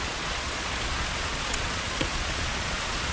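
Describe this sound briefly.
Steady summer rain falling on meadow grasses and wildflowers, an even hiss with a few sharper single drop ticks now and then.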